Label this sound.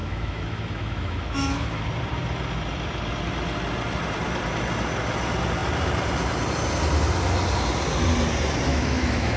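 truck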